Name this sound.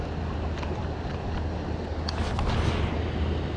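fishing rod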